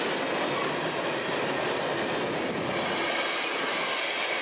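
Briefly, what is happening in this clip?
Freight train of empty potash covered hopper cars rolling past, with a steady rumble and clatter of wheels on the rails.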